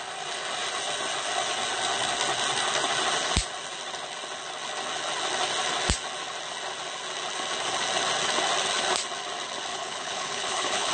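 Hand-cranked Wimshurst machine running: its spinning discs and rubbing brushes make a steady whir, and four sharp spark cracks snap across the electrodes, a few seconds apart.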